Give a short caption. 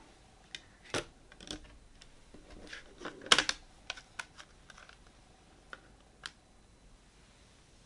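Plastic CD jewel case handled and snapped shut: scattered small clicks and taps.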